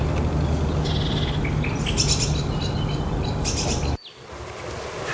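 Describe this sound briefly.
Small garden birds chirping and twittering over a steady low hum.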